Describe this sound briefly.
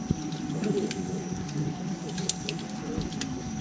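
Wood fire crackling with scattered small pops, a few of them sharper, while frogs call.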